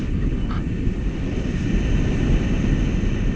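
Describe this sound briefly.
Wind buffeting the camera's microphone in paraglider flight: a loud, unsteady rush of low noise that swells and eases throughout.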